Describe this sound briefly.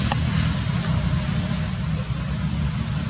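Steady outdoor ambience: a continuous high-pitched insect drone over a low rumble, with a few faint clicks.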